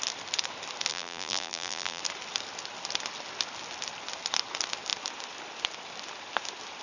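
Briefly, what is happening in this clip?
A pile of dry palm fronds and brush burning.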